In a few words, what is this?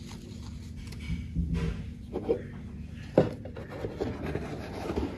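cardboard box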